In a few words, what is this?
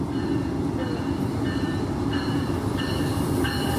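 passenger train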